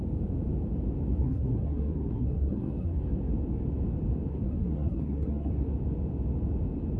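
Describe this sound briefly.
Steady engine and airflow noise inside a jet airliner's cabin during the climb after takeoff: a deep, even rumble with a faint thin high whine over it.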